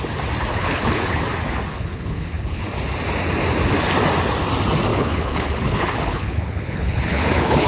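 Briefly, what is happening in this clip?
Small sea waves lapping and washing up on a sandy beach.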